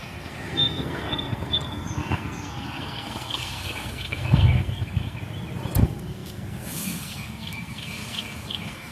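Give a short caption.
Near-quiet garden ambience with a few soft thumps from hands working the soil, and faint distant bird calls: two short high whistles and some light chirping.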